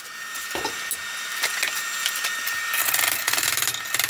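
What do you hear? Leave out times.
Stick (arc) welding on steel.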